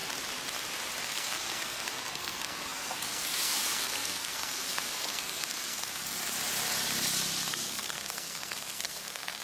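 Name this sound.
motorcycle engine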